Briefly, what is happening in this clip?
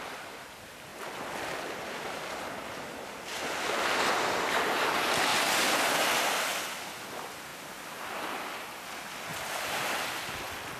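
Small ocean waves breaking and washing up a sandy beach: a steady rush that swells and fades, with three louder surges.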